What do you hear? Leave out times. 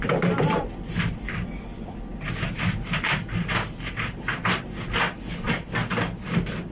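Kitchen cleaning at a washbasin: a sponge wiping the tiled and plastic-panelled wall, with irregular light knocks and clatter of small items being moved.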